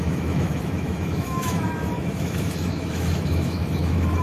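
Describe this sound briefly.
Hands crushing and crumbling damp sand-and-cement balls, a continuous gritty crunching with many small crackles as the grit is squeezed and sifted. A steady low rumble runs underneath.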